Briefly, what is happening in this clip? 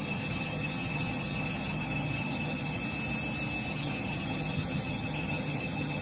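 Candy front-loading washing machine's drum spinning during an intermediate spin: a steady whir with high motor whine tones held throughout.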